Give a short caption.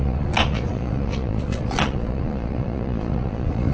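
Knife cutting pineapple chunks on a wooden cutting board.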